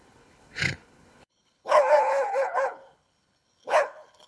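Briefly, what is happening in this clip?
A sequence of animal calls. It opens with a giraffe's breathy, unpitched noises.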